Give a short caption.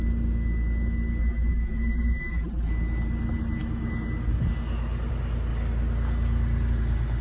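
Dodge Stealth R/T's naturally aspirated 3.0-litre V6 started on its stock exhaust.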